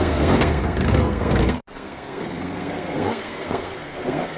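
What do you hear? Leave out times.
Racing motorcycle engines revved on paddock stands, in three cut-together takes. First a Norton racer revs hard.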